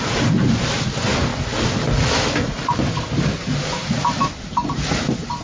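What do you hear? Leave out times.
A flock of sheep and goats crowding a wooden feed trough.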